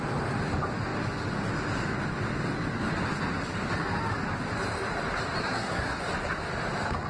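R160 subway train running through the tunnel, a steady rumble of wheels on rail heard from inside the car.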